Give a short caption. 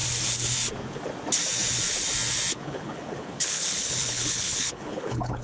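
TIG welding arc on aluminium body sheet.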